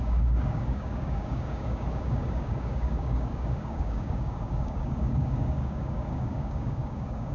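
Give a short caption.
Steady road noise of a car driving at highway speed, heard from inside the cabin.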